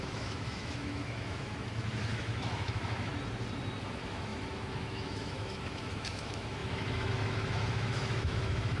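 Steady low rumble with a faint constant hum, typical of background traffic or machinery.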